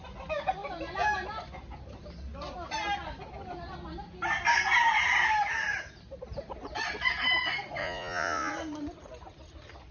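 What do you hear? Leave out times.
Gamecocks crowing and clucking.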